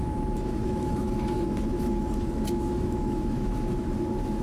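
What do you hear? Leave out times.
Steady cabin noise inside a Boeing 787 airliner: a loud, even rumble of engines and airflow with a steady whine over it and a few faint clicks.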